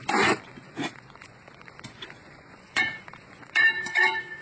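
Bricklaying with hollow fired-clay bricks. A short scrape of mortar early on, then a sharp ringing clink about three seconds in and a quick run of ringing clinks just after, as steel trowel and bricks knock while a brick is set in place.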